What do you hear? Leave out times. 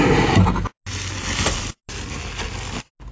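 Unboxing handling sounds from a cardboard mailer box: a quick run of light taps and clicks.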